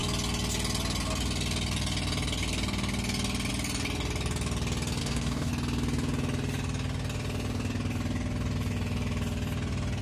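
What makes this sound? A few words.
engine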